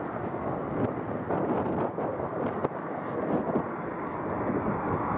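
Jet airliner engines running with a steady, dense roar, with wind buffeting the microphone.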